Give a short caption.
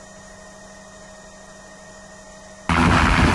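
Bell 505 helicopter taking off: the loud, steady beat of its two-blade main rotor and the whine of its Safran turboshaft, easing slightly as it climbs away.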